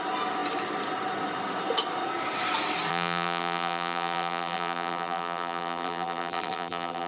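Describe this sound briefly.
A few sharp metal knocks and clanks as an axle shaft is worked into a lathe's four-jaw chuck.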